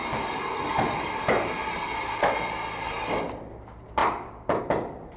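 Paintball markers firing: sharp single cracks every half second or so over a steady rushing noise, which stops about three seconds in. A few more separate cracks follow near the end.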